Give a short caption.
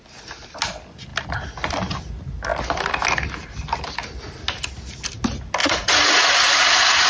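Canon 514XL-S Super 8 movie camera running.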